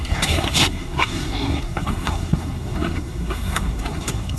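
A person eating raw fish close to the microphone: chewing with scattered small clicks and smacks, the strongest a little under a second in.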